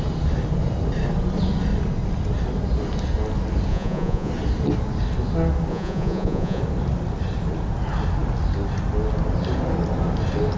Wood St, Providence, RI, USA - Brass band playing down the street, Rhoda the puppy barking
Backyard ambience with Rhoda the puppy and a brass band playing down the street on this sunny spring Saturday afternoon. Some local car noise but it's a rare time when you can't clearly hear the nearby highway. A few loud, distorted dog barks in this recording, I don't think Rhoda liked the sousaphone very much. Recorded with Olympus LS-10 and LOM mikroUši